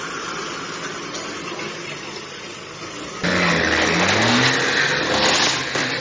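Truck engine noise: a steady engine running at first, then, after a sudden jump in loudness about three seconds in, a semi-truck engine revving with rising pitch, staying loud to the end.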